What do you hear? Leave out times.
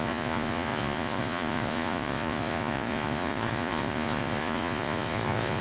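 Antique Star lathe and its overhead line shaft running steadily, belts and pulleys turning with a constant hum and whir; the lathe's change gears run quietly.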